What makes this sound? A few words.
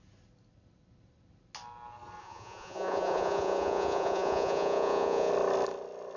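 electric motor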